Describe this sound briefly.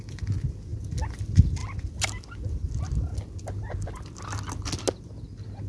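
Natal spurfowl pecking at seed and stepping on gravel: a steady patter of small irregular taps and ticks.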